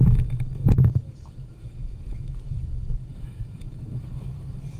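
Water slapping hard against a camera mounted on a towed bumper tube, once at the start and again about half a second in. A steady low rumble of the tube ride over the water follows.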